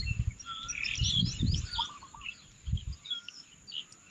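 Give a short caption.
Wild birds chirping faintly in many short calls, with a few soft low thuds.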